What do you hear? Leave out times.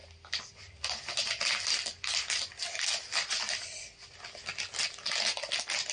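Plastic mailer bag being torn open and crumpled by hand: irregular crinkling and crackling in several bursts with short pauses between them.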